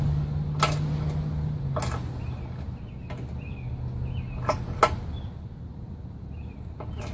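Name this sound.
wrench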